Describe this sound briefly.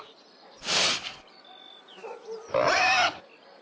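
Pigs grunting and snorting in a string of short calls.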